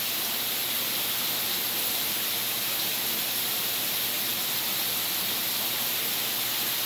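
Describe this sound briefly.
Steady rushing hiss of running aquarium water circulation, water draining through the overflows and pumps turning it over, with a faint low hum underneath.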